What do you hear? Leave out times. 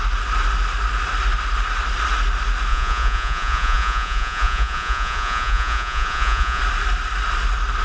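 Onboard riding noise from a Piaggio X9 maxi-scooter: heavy wind rumble on the action camera's microphone, with the scooter's engine running steadily underneath.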